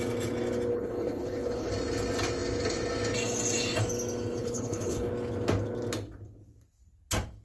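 Benchtop drill press running and drilling a hole through a small clamped piece of steel: a steady motor hum with the bit cutting. It stops about five and a half seconds in and spins down, followed by several sharp knocks.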